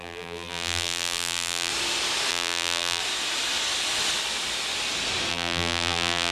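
Steam locomotive letting off steam: a steady hiss that starts suddenly about half a second in and carries on.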